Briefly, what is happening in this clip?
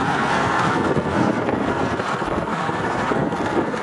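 Steady wind rush over an action camera's microphone on a road bike riding at about 45 km/h in a bunch.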